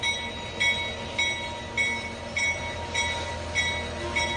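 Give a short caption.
Small diesel locomotive's engine running under load.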